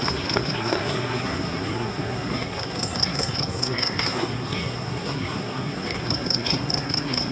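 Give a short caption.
Rural field ambience at daybreak.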